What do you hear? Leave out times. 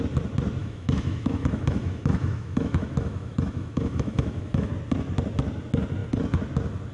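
A basketball being dribbled on a hardwood court, bouncing in a steady rhythm as it goes between the legs and behind the back.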